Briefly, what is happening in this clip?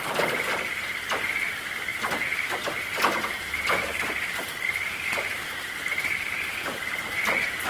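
Rain falling on a corrugated tin roof: irregular drops tapping and pinging on the metal over a steady patter.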